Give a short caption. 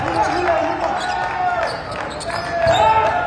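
A basketball being dribbled on a hardwood court, making repeated sharp bounces, under the voices of an arena crowd.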